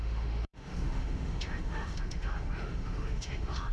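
Tour bus on the move, heard from inside the cabin: a steady low engine and road rumble, broken by a brief cut a little under a second in, with voices chattering over it.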